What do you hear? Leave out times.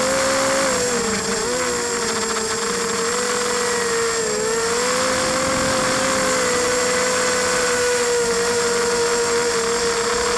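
Quadcopter's electric motors and propellers humming loudly and continuously, heard close up from a camera on the airframe. The pitch keeps wavering up and down as the throttle changes in flight.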